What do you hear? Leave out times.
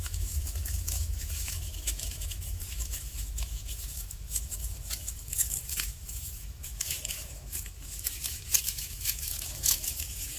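Small plastic toy clothes hangers clicking and tapping as a little cloth doll dress is fitted onto a hanger and hung on a plastic toy rack, with the rustle of the fabric. Many light, irregular clicks over a low background rumble.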